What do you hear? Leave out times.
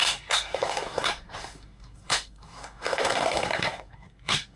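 Acer Aspire 5733 laptop keyboard being pressed down into its plastic case: a string of sharp plastic clicks and snaps, with a few longer scraping rubs of plastic against plastic.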